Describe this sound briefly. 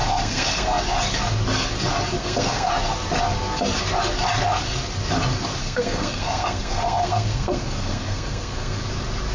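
Spice paste frying in mustard oil in a nonstick wok: a steady sizzle with repeated scraping strokes of a wooden spatula stirring it as the masala is fried down.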